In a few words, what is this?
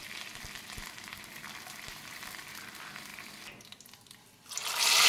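frying oil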